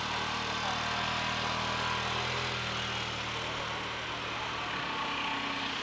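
Small 125 cc motor scooter's engine running as it pulls away, a steady note that shifts about four and a half seconds in and then fades near the end.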